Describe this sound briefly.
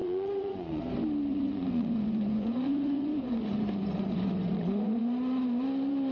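On-board sound of a dwarf car's four-cylinder motorcycle engine at race speed on a dirt oval.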